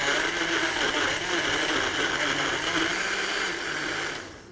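Countertop blender with a glass jar running steadily, puréeing chopped tomatoes and a little water into juice. The motor cuts off near the end and winds down.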